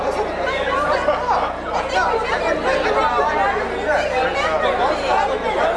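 Many people talking at once: overlapping crowd chatter in which no single voice stands out.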